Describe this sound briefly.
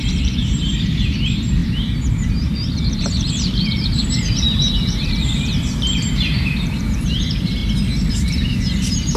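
Outdoor ambience of songbirds chirping and singing over a steady low rumble.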